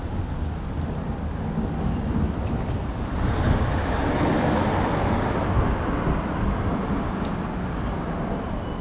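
Road traffic noise, a steady rumble and hiss that grows louder about three seconds in.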